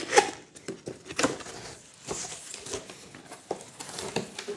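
A cardboard box opened by hand: plastic packing straps pushed aside and the flaps pulled open, with irregular rustling, scraping and tapping of cardboard.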